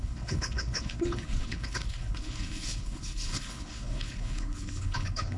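A goat doe licking her newborn kids clean in straw bedding: a run of small wet licking clicks and rustling, with a couple of short, soft goat calls, one about one and a half seconds in and one near the end.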